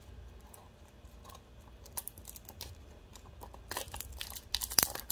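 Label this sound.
plastic wrap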